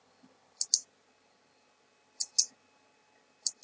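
Three faint computer mouse clicks about a second and a half apart, each heard as two quick ticks, as the debugger's step button is pressed again and again. Otherwise near silence.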